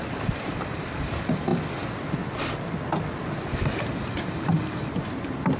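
Outdoor ambience: a steady faint rush with about half a dozen short, irregular clicks or taps, the loudest near the end.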